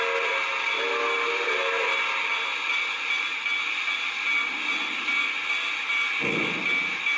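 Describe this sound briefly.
Onboard sound system of a Lionel Vision Line New York Central Niagara steam locomotive.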